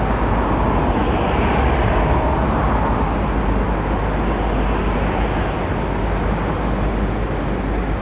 Blackfriars Bridge traffic and the faint river, Sea Containers House, Upper Ground, London, UK - Blackfriars Bridge traffic and the faint river
A passing river taxi creates river waves barely audible above the traffic.